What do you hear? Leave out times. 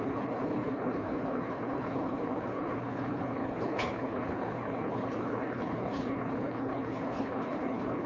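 Baby Axelson engine lathe running steadily: the geared headstock gives a constant hum with a faint whine, and a few light ticks sound over it.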